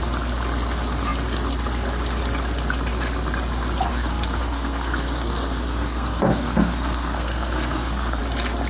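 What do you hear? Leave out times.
Fish curry simmering and bubbling in a pan over a steady hiss, with a few sharp knocks of a spatula against the pan.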